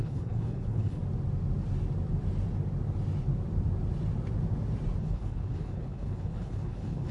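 Car driving along: a steady low rumble of road and wind noise heard from inside the cabin.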